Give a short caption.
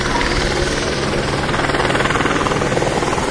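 Police helicopter flying nearby.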